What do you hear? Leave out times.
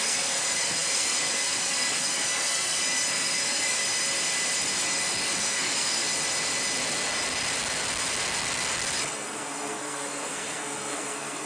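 Twin General Electric F414 turbofan engines of a Super Hornet-family fighter running: a steady loud rush with high whining tones.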